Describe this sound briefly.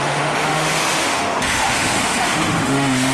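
Rally car engine working hard, its revs climbing and falling again and again with gear changes and braking, in a few separate passes.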